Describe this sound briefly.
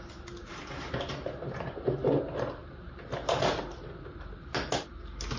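Flexible plastic toy race track being snapped together and handled: irregular light plastic clicks and rattles as the linked track segments are joined and laid down.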